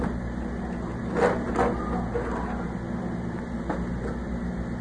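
A fork and a toasted sandwich being lifted off a ribbed non-stick sandwich-grill plate: a few soft knocks and scrapes, the loudest pair about one and a half seconds in, over a steady low hum.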